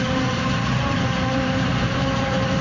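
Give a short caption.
John Deere 7580 self-propelled forage harvester chopping corn for silage, its engine and cutterhead running steadily under load with a steady whine, together with the truck and trailer driving alongside to catch the chopped corn.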